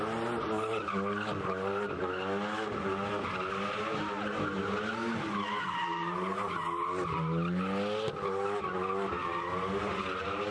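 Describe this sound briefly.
Car doing donuts.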